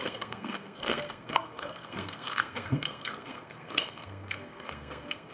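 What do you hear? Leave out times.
Tortilla chips crunching as they are chewed.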